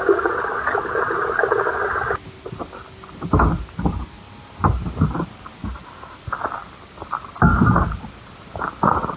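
Water running from a tube into a plastic bottle for about three seconds, then cutting off suddenly. After it, scattered knocks and thumps as a car's rear hatch area and swing-out spare-tire carrier are handled and closed.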